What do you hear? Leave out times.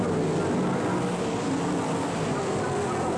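Engines of several dirt-track race cars running at speed, loud and continuous, their pitch rising and falling as the cars pass.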